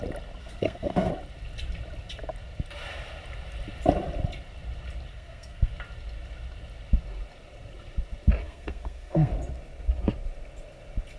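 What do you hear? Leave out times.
Underwater pool sound picked up from below the surface: a steady muffled low rumble with irregular knocks and short bubbling gurgles.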